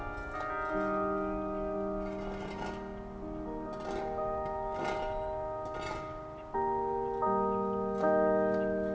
At Finch Park, near the tennis courts, the noon chimes are heard from about a block and a half away. A west wind continues to keep the air temperature relatively low on this early spring Sunday. The township's handyman, with a shovel, tidies up the edges of a sidewalk across the street. Stereo mic (Audio-Technica, AT-822), recorded via Sony MD (MZ-NF810, pre-amp) and Tascam DR-60DmkII.